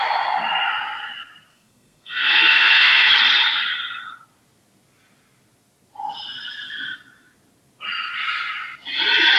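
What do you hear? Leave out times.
Ujjayi breathing.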